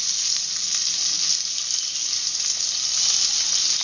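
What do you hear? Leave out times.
Sliced onions sizzling in hot oil and ghee in an open aluminium pressure cooker, a steady high hiss as they start to fry.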